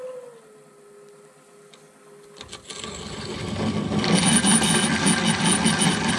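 Floor-standing drill press with a 1-inch twist drill: its faint motor hum rises in pitch as the speed is bumped up, then settles. About two and a half seconds in, the bit bites into the 3/8-inch metal plate and a loud, steady cutting noise builds and holds. The speed was raised to keep the torque up under this heavy cut.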